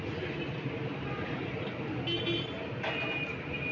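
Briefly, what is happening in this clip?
Busy street noise: traffic running past, with car horns tooting a few times.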